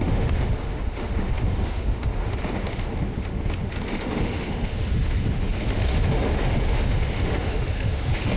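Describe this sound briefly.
Mountain bike riding down a rough trail: wind buffeting the microphone over the rumble and rattle of the tyres and bike on the dirt, rising and easing with speed.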